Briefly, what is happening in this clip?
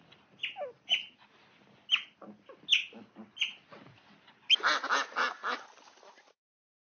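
A run of animal calls.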